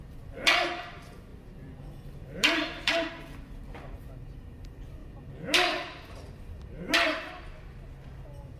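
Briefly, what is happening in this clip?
Sharp kiai shouts from martial artists in a kobudo demonstration: six short, loud shouts, each rising in pitch.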